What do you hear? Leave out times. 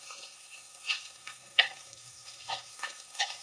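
Folded paper slips being rummaged through in a jar by hand: faint, scattered small clicks and rustles.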